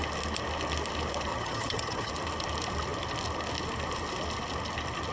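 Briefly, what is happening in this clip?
Underwater reef ambience picked up by a diver's camera.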